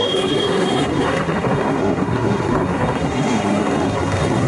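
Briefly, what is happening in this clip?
Steady wind rush on the microphone with road noise from a bicycle riding on concrete.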